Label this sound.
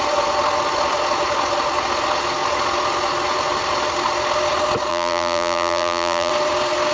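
lathe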